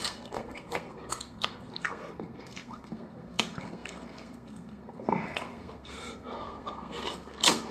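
Close-up wet eating sounds: birria ramen noodles in consommé being slurped and chewed, with quick wet smacks and clicks, and a loud slurp near the end.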